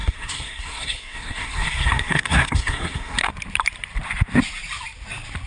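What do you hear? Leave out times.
Muddy water splashing and sloshing, with irregular knocks and scrapes, as a person crawls through a partly flooded corrugated pipe.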